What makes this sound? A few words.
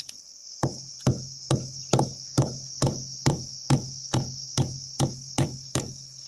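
hammer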